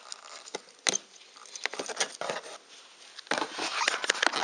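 Fingers working the windshield washer fluid hose free from the plastic cowl: scattered small plastic clicks and scratching, growing into a busy run of clicks and scraping about three and a half seconds in.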